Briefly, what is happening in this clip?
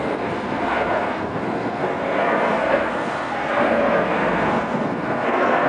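A Boeing 737's twin turbofan engines at takeoff thrust as the airliner rolls down the runway, lifts off and climbs away.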